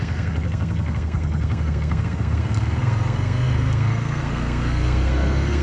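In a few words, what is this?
motorcycle engine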